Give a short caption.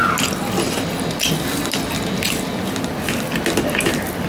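Close-miked eating sounds: wet chewing and small mouth clicks, with fingers mixing rice and mashed hilsa fish on a steel plate.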